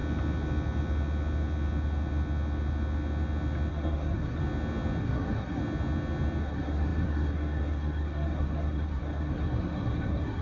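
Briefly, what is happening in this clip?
Boeing 737-700's CFM56-7B turbofan engines and airflow heard inside the cabin during the climb after takeoff: a loud, steady low drone with a set of steady whining tones over it.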